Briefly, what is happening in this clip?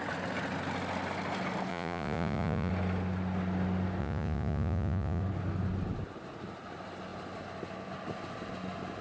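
Kubota DC70 rice combine harvester running as it cuts and threshes rice, making a loud, steady mechanical din with a low engine hum.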